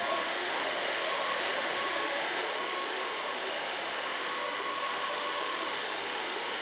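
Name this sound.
robot vacuum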